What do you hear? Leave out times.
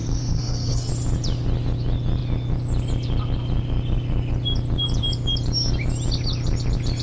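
Several small birds chirping and trilling in many short high calls, over a faint steady low hum.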